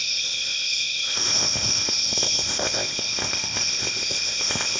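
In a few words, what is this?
insects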